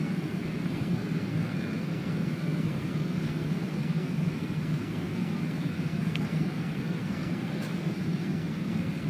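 Steady low rumble of cabin noise inside an Airbus A380-800 coming in to land: airflow and the hum of its Rolls-Royce Trent 970 engines, heard from a window seat behind the wing.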